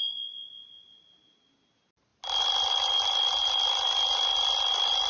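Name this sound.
phone alarm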